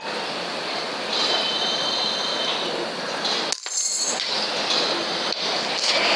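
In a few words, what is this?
air rifle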